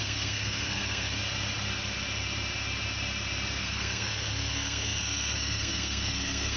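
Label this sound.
power drill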